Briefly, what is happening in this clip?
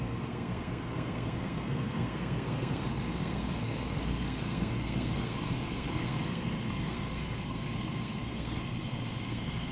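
Taiwan Railways EMU3000 electric multiple unit pulling into an underground platform. Its rumble builds as it approaches.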